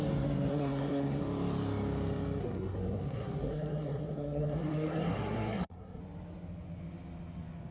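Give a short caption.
Motorcycles riding through a hairpin bend in turn, first a Suzuki sportbike. Each engine drops in pitch as it slows into the bend and rises as it accelerates out.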